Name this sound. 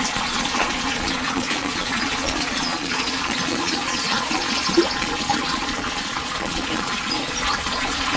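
fountain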